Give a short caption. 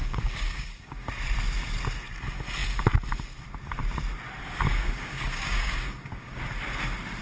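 Skis scraping and swishing over packed snow through a steady series of turns.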